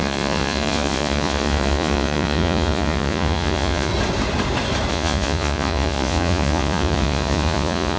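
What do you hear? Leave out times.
Freight cars rolling past on steel wheels: a steady rumble of wheels on rail with clacking as the trucks pass over rail joints.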